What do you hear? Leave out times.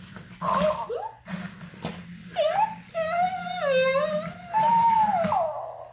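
Dog-like whimpers and whines: short calls that slide up and down in pitch.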